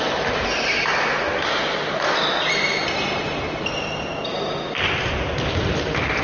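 Background noise of a volleyball hall between rallies: echoing crowd noise with several short, high squeaks around the middle.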